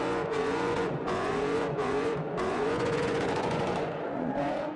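Lexus IS F's 5.0-litre V8 held at high revs during a burnout, its pitch repeatedly dipping and rising as the rear tyres spin and smoke. The engine fades out near the end.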